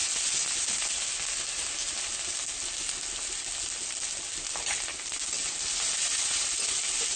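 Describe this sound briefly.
Chopped vegetables and bay leaf sizzling in hot oil in a kadai, stirred with a spatula that scrapes and taps the pan now and then.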